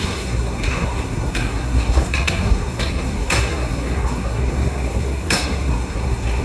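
Metal chopsticks or spoon clinking and tapping against tableware, a handful of separate sharp clinks every second or so, over a steady low background hum.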